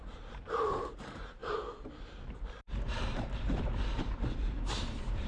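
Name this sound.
breathing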